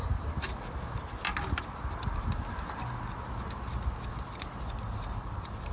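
A few scattered metallic clicks and knocks of a hand wrench working the exhaust manifold bolts on a GM 2.0 L LNF engine, over a steady low rumble.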